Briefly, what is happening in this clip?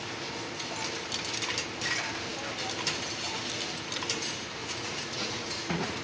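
Vial inspection machine running: its chain-driven slat conveyor carrying glass vials makes a steady clatter of many small clicks over a constant mechanical hum.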